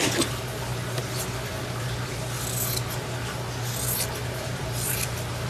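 Scissors snipping through doubled cotton fabric, a few faint cuts spread through, over a steady low hum. A sharp knock just after the start is the loudest sound.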